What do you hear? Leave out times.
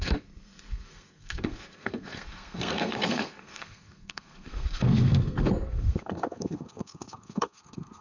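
Scattered food-preparation handling sounds: knocks and clicks of bagel halves, a bowl and utensils being handled, and rustling.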